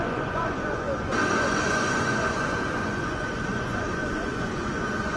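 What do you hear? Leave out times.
Steady airport apron noise: a constant high whine over a low engine rumble, as a convoy of vans drives off.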